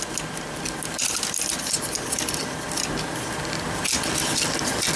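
Hard plastic parts of a Transformers Prime Deluxe Ratchet action figure clicking and rattling as it is handled, the arm pieces being snapped into place. A string of small sharp clicks, bunched about a second in and again about four seconds in.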